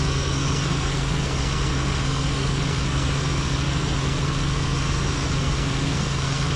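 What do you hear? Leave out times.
Helicopter in flight: a loud, steady drone of engine and rotor with a strong low hum, unchanging throughout.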